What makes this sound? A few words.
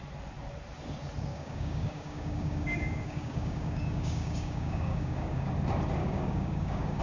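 diesel engine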